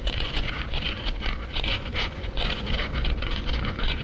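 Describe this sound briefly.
Lime paste being ground and rubbed by hand on a stone slab.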